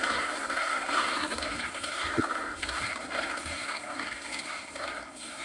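Goat being hand-milked: streams of milk squirting into a plastic bucket of frothy milk with a continuous hissing spray.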